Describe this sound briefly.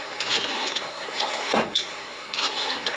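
Caver climbing a rope up a narrow stone well shaft: irregular metallic clicks and clinks of the rope-climbing gear, with rubbing and scraping of suit and rope.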